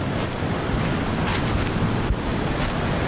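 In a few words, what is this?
river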